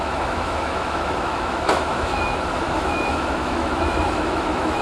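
SNCV interurban tram running along street track, heard from the driver's cab: a steady rumble of wheels on rail and traction equipment, with one sharp click about two seconds in. From then on a faint high beep repeats about once a second.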